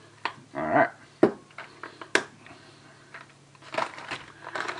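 Handling noises from a plastic seasoning shaker being put down: a few sharp clicks and knocks in the first couple of seconds, then a cluster of small clicks and rustling near the end.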